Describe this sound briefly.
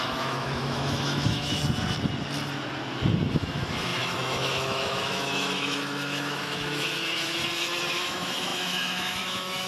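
Cadet go-kart engines buzzing as a pack of karts races round the circuit, their pitch rising and falling as they accelerate and brake through the corners.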